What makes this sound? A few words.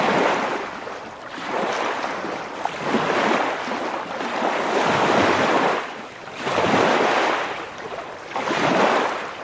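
wind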